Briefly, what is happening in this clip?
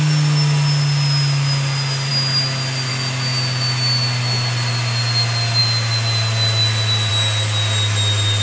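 Wolf Gang model steam turbine spinning down as its boiler runs out of steam: a whine that falls slowly and steadily in pitch over a steam hiss.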